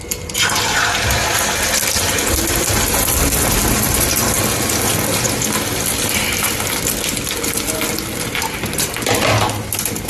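Beaten egg and onion mixture hitting hot oil in a frying pan and sizzling steadily. The sizzle starts suddenly about half a second in.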